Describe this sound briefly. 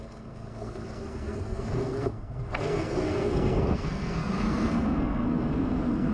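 Converted Razor RSF650 electric dirt bike (72 V Electro & Co kit, chain drive) being ridden on pavement.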